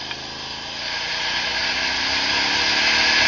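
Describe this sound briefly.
Motorcycle engine climbing in pitch as the bike accelerates.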